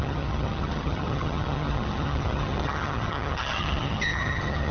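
Table tennis rally: the celluloid ball clicks sharply off the bats and table a few times a second, starting about three seconds in, over a steady low hum. Two short high squeaks come near the end.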